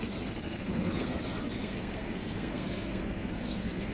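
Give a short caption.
Outdoor ambience of scattered bird chirps over a steady low background noise.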